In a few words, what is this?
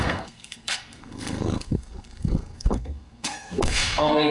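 pallet jack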